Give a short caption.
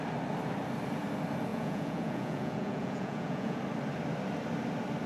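Caterpillar 320CL tracked excavator working.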